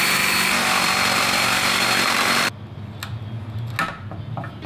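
A power tool running steadily on wood, with a faint high whine over a hiss, then stopping abruptly a little under three seconds in. After it come a few light knocks and one sharp click about a second before the end.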